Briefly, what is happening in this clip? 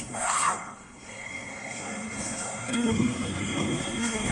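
Richpeace automatic furniture sewing machine running.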